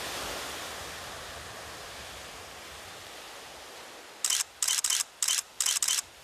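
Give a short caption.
Sea surf washing in a steady rush that swells and slowly fades.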